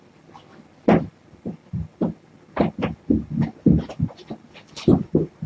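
Irregular soft thumps and knocks, coming thick and fast through the middle, from kittens running, leaping and pouncing on carpet and cat furniture.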